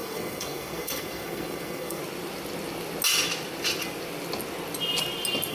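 Curry gravy simmering and bubbling in a pot as fish pieces go in, with a sharp metallic clink of a utensil on the pot about three seconds in and a few more ringing clinks near the end.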